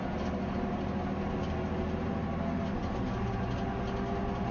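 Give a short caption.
Leyland Lynx II single-decker bus driving along, heard from inside the passenger saloon: the engine runs steadily with a whine that slowly rises and falls in pitch.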